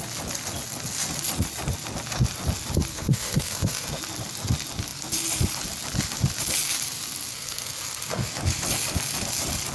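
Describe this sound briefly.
Mutton liver skewers sizzling over glowing charcoal: a steady hiss with scattered crackles.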